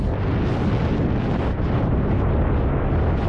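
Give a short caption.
Loud wind buffeting the camera's microphone as the skydivers leave the aircraft and fall into the freefall airstream.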